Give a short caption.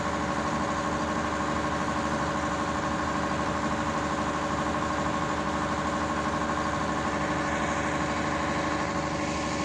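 MAN diesel railcar standing with its engine idling: a steady, unchanging drone with a constant hum.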